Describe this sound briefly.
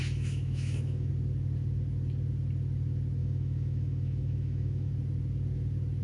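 A steady low hum.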